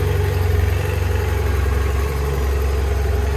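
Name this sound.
motorcycle engine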